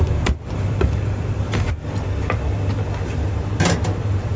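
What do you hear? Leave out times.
A cleaver chopping through slipper lobster shells onto a wooden chopping block, giving a series of sharp, irregular knocks. A steady low hum runs underneath.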